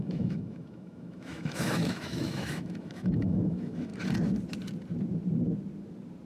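Thunderstorm noise heard from inside a vehicle: an uneven low rumble, with two short hissing gusts about one and a half seconds in and again past the middle.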